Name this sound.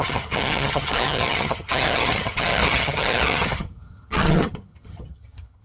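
jigsaw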